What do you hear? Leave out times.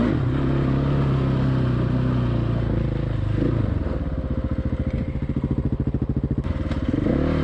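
Motorcycle engine running under way on an off-road ride, likely the rider's own 690 enduro single. Its pitch rises and falls with the throttle.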